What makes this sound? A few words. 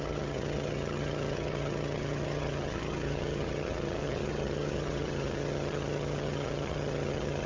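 motor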